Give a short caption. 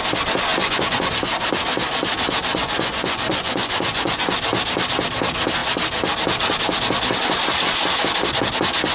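Hand sanding block with an abrasive disc wet-sanding body filler on a fibreglass car bumper, in quick, even back-and-forth strokes.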